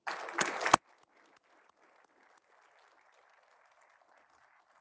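A short burst of audience applause cut off abruptly about half a second in, followed by only faint clapping that dies away near the end.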